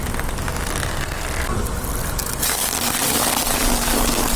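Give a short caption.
A car tyre rolls slowly over a series of objects on asphalt and crushes them one after another, with the car's engine running low.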